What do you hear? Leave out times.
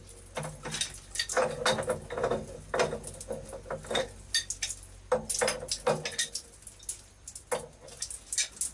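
A metal spanner clinking and scraping against a brass valve and its threaded pipe fittings as the valve is worked.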